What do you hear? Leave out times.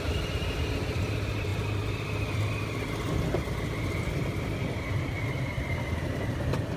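A 1929 biplane's air-cooled piston engine and propeller running steadily, with wind rushing over the open cockpit.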